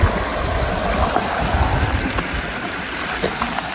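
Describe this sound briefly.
Shallow river water running over a rocky bed, a steady rushing.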